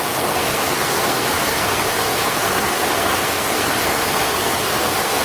五峰旗瀑布, 礁溪鄉大忠村, Yilan County - Waterfalls and rivers
Waterfalls and rivers
Zoom H2n MS+ XY
Yilan County, Taiwan